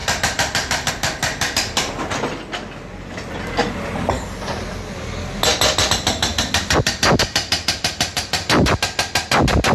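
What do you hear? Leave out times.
Hydraulic breaker on a JCB backhoe loader hammering into a concrete road in rapid, even blows.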